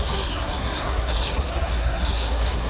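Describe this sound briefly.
Small birds chirping over a steady low rumble.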